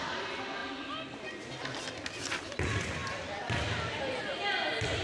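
A volleyball bouncing on a hardwood gym floor: a few sharp thumps, the clearest about two and a half and three and a half seconds in, echoing in the large hall over background chatter.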